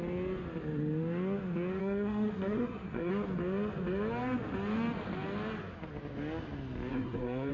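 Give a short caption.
Snowmobile engine revving up and down in quick rises and falls under load on a snowy hill climb.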